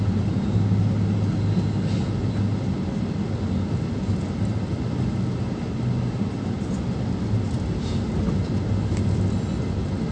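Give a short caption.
Car engine and road noise heard from inside the cabin while driving slowly, a steady low hum whose pitch shifts now and then.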